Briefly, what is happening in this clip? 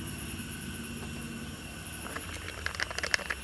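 Electric food processor chopping green chillies.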